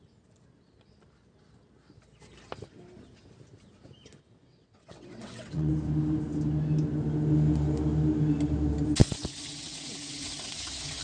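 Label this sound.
frying oil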